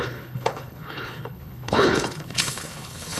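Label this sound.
breathing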